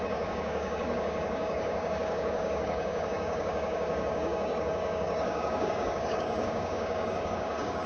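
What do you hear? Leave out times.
CNC lathe running, its spindle turning a steel bar while the tool post feeds a cutting tool along it: a steady machine whine over a mechanical hum.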